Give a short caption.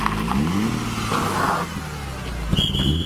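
Rally cars' engines revving hard as they pass on a tarmac stage, the pitch climbing through the gears and dropping on the lift-off.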